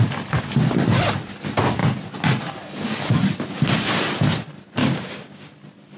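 A bag being rummaged through: rustling and a quick run of irregular knocks as things inside are handled, stopping about four and a half seconds in.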